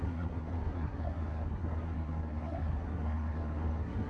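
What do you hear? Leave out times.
Motorcycle engine running steadily at cruising speed, heard with wind rushing over the microphone.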